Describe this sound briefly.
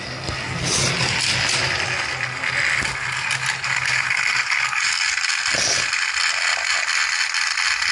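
Plastic toy trains and track being handled.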